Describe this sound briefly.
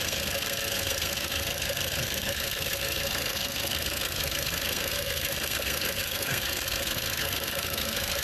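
Toyota Corolla's 1.8-litre 2ZR-FE four-cylinder engine idling steadily with a misfire: one cylinder, fired by a failing ignition coil, contributes only a little.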